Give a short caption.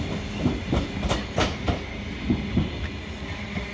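Queensland Rail New Generation Rollingstock electric multiple-unit train passing at speed, its wheels clicking rapidly over the rail joints above a steady rumble.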